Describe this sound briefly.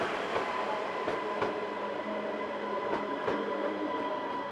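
Class 230 diesel multiple unit (converted ex-London Underground D78 stock) pulling away and running past, its wheels clicking over rail joints.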